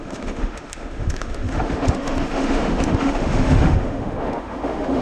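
Trek Slash 8 mountain bike descending a steep, loose gravel trail: tyres crunching over loose rock, with clicks and rattles from the bike. The noise grows louder about a second in as speed builds, and a steady low hum joins it about two seconds in.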